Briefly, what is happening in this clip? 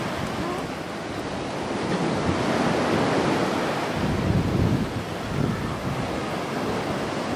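Ocean surf breaking and washing up a sandy beach, swelling louder as each wave comes in, with wind buffeting the microphone.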